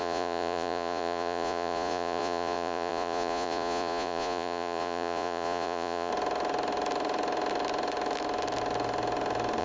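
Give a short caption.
A steady droning hum made of several held tones over a constant hiss.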